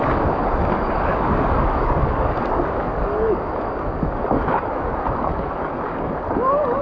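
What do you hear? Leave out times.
Fast, muddy river water rushing steadily past a bamboo raft.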